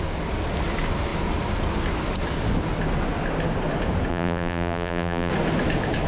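Loud, steady roar of a busy commercial kitchen working a wood-fired hearth line, with a few faint clicks and knocks of cookware.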